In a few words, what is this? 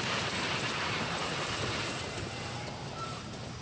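miniature train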